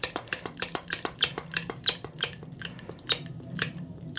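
Handheld dieless hydraulic cable crimper being pumped to crimp a ring terminal onto 1/0 battery cable, a short sharp click with each stroke of the handle. About three strokes a second at first, slowing to about two a second toward the end.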